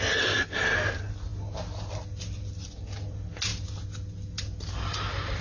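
Clear plastic wrapping crinkling and rustling as it is handled and unwrapped by hand, with a few sharp clicks near the start and one a little after three seconds in.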